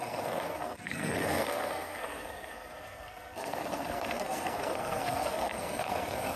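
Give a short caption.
Plastic wheels of a toy school bus rolling over a rough concrete wall top as it is pushed by hand.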